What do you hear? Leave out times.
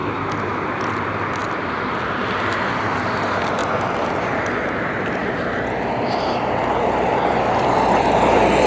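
Road traffic going by.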